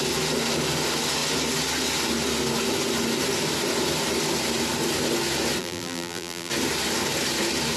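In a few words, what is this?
water tap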